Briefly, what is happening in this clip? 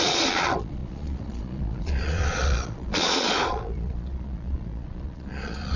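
Crows cawing: several quieter caws.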